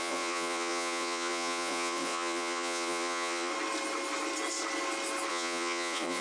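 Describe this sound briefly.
Aquarium water draining through a siphon hose into a plastic bucket: a steady trickle with many small scattered clicks and splashes.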